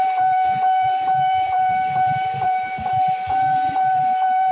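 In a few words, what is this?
crossing alarm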